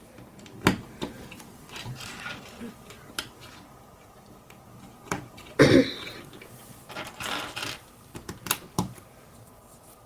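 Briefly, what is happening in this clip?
Plastic K'nex rods and connectors clicking and snapping together by hand, with small pieces tapping on a wooden tabletop.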